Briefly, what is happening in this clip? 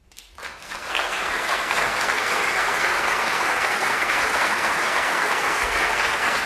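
Audience applauding.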